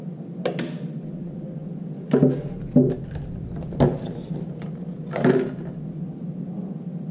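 A handful of short, sharp clicks and knocks, about five spread over a few seconds, from hands handling a laptop-size memory module while fitting it into the NAS motherboard.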